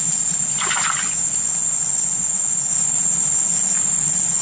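Insects buzzing in a continuous, steady high-pitched drone, with a brief soft rustle about a second in.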